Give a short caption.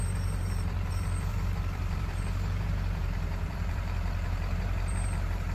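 Truck engine running steadily with a deep, even drone that does not rise or fall.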